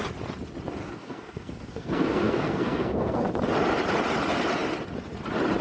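Wind buffeting the microphone of an action camera carried at speed down a snow slope: a loud rushing noise that eases for about a second, then surges back louder about two seconds in.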